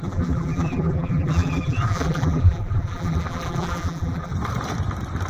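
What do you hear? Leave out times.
Motorcycle engine running while riding on a rough dirt road.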